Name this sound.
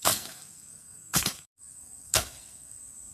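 machete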